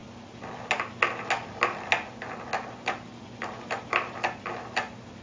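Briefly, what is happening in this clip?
Plastic spinning-ball toy on a baby walker's activity tray clicking as a baby turns it by hand.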